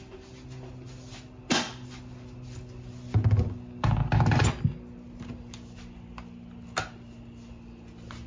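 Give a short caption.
Phone camera being handled and carried about in a kitchen.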